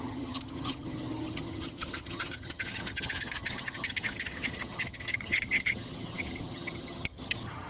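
Knife blade cutting and scraping through the thin aluminium of a beer can to remove its top: a quick run of scratchy metallic clicks and rasps, thickest in the middle and stopping near the end.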